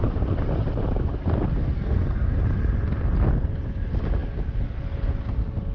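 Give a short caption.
Wind rumbling on the microphone of a moving maxi-scooter, with the scooter's engine running underneath as a faint steady whine.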